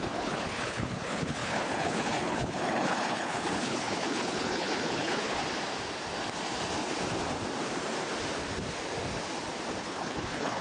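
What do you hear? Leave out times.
Ocean surf breaking steadily along a beach, swelling and easing as the waves come in, with wind buffeting the microphone in gusts.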